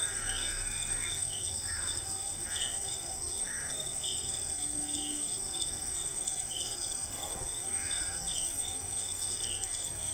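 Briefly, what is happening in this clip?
Insects trilling in a steady, high, finely pulsing drone.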